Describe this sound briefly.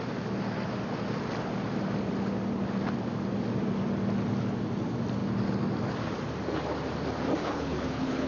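Large motor yachts running past at speed.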